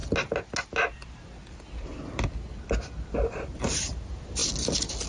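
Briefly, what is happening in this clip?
Marker pen writing on small sticker paper: faint, short scratchy strokes in quick runs.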